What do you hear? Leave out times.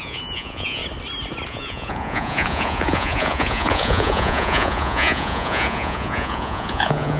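Gulls and ducks calling at a lake.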